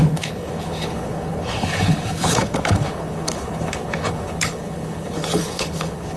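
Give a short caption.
Handling noise.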